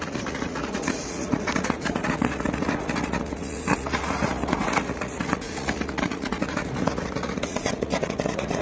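100 W CO2 laser cutting machine running as it cuts card: a steady hum with a crackling, ticking texture and a short hiss every couple of seconds. The hum stops about seven seconds in.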